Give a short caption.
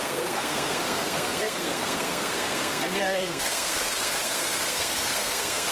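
Waterfall rushing: a steady, even noise of falling water.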